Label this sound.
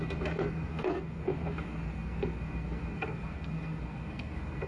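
sewing machine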